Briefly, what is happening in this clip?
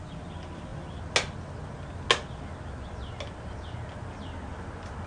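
Red plastic bus bar cover snapping onto the terminals of a stack of Nissan LEAF battery modules as gloved hands press it down.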